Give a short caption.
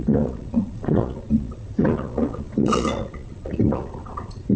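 A person chugging a drink from a large glass beer stein.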